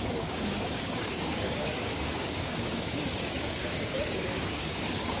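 Steady rush of a tall waterfall and its stream, with faint voices of people.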